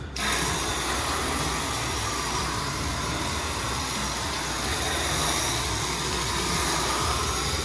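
Pressure washer jet spraying onto a foam-covered car's roof and windows as it is rinsed: a steady hiss of spray that starts about half a second in, over the low hum of the washer's pump.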